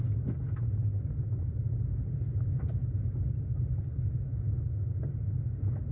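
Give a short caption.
Car driving on a wet gravel road, heard from inside the cabin: a steady low rumble of engine and tyres, with scattered light clicks.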